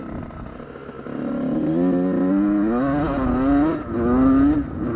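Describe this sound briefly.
Honda CR125R two-stroke single-cylinder motocross engine being ridden hard, its pitch climbing and falling as it revs out and shifts.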